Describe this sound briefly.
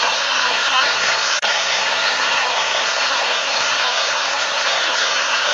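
Hand-held hair dryer blowing steadily over a wet watercolour painting to dry the paint.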